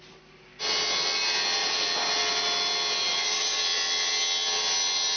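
Makita plunge saw running along its guide rail, cutting a wooden parquet plank to a marked line. A steady motor whine with sawing noise starts about a second in.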